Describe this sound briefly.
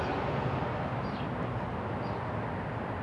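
Steady city background rumble of distant traffic, with a few faint, short bird chirps scattered through it.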